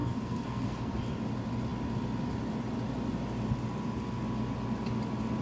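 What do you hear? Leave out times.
Through-the-wall packaged air conditioner running: a steady low fan-and-compressor hum with a thin, steady whine above it.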